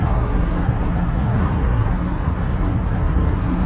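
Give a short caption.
Honda Rebel 500 parallel-twin engine running at a steady cruising speed, a constant low engine note under a continuous rushing noise.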